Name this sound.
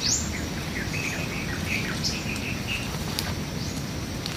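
bird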